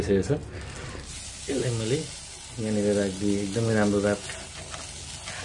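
Marinated chicken leg sizzling on a wire grill over a red-hot fire, a steady high hiss. A low voice sounds three times over it, briefly near the start, again around one and a half seconds in, and longer from about two and a half seconds in.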